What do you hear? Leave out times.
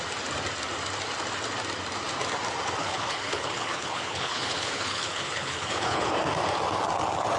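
Hornby OO gauge King class model steam locomotive running smoothly on the track, a steady whir of the motor with the rumble of wheels on rail.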